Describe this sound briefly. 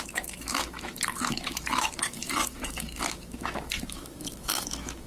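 Close-miked chewing of spicy marinated raw crab (yangnyeom-gejang). It starts as soft, wet chewing.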